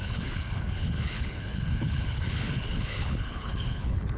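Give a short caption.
Wind buffeting an action camera's microphone over open sea, with water sloshing against the kayak hull as a steady low rumble.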